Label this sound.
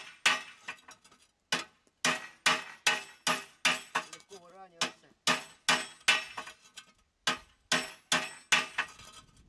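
hammer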